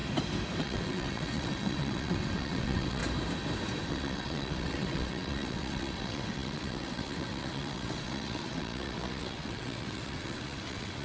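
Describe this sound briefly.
Freight train cars rolling past in a steady rumble.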